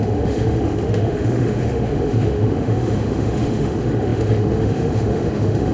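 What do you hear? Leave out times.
Twin-wire gas-shielded flux-cored (HyperFill FCAW-G) welding arc running continuously on a mechanized carriage during a vertical-up weld: a steady, dense crackle over a low hum.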